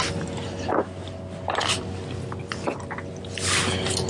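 Handling noises as a freshly landed largemouth bass is held and unhooked: a few short scuffs and rustles, with two sharp clicks about a second in and just before three seconds.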